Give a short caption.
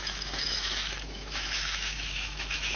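Popping-candy packet crinkled, rubbed and torn open close to the microphone, in repeated bursts of loud rustling over a steady low hum.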